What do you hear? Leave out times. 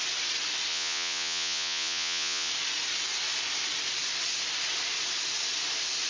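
Air paint spray gun hissing steadily as it sprays green paint.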